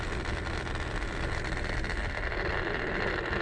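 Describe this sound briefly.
Segway Ninebot ES4 electric scooter riding along, its solid tyres rolling on the road with a steady rumble and hiss.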